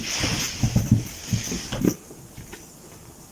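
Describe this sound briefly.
A house cat playing on the floor: scattered taps, bumps and scuffles.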